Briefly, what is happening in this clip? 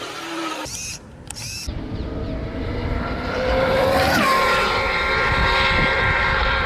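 High-speed RC car's brushless electric motor whining with wind rush on speed runs, in short cuts.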